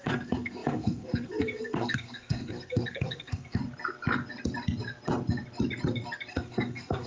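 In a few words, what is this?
clicking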